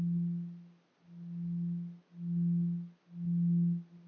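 A low, steady drone tone with one faint overtone above it, swelling and fading away roughly once a second in a regular beating pulse.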